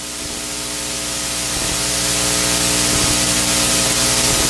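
Steady electrical hiss with mains hum, slowly growing louder.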